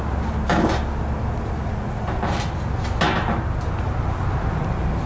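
Metal baking pans knocked and shifted as socks are laid into them: a few short clunks with a brief ring, one about half a second in, another midway and two close together near the end, over a steady low hum.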